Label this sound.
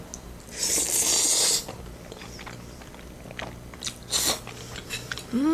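eating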